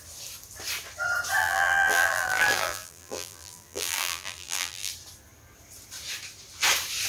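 A rooster crowing once, about one and a half seconds in, lasting around a second and a half. Scattered short taps and clicks follow.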